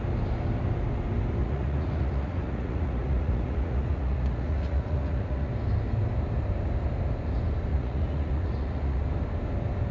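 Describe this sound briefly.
Steady low rumble of outdoor background noise, unbroken and without distinct events.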